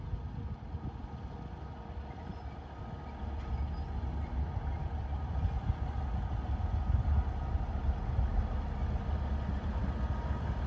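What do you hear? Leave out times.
NSW 620/720 class diesel railcar set approaching and drawing past, its engine and wheel noise growing steadily louder.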